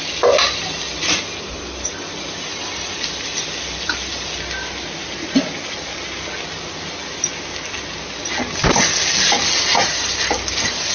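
Finely chopped beetroot sizzling steadily in an aluminium kadai, with a few light clinks. About eight and a half seconds in there is a loud knock, and then a steel spoon scrapes and stirs the cooked beetroot against the pan.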